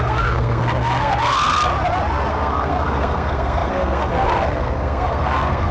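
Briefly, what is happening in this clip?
Crowd babble and riders' shouts over the loud, steady low rumble of a spinning fairground ride's machinery.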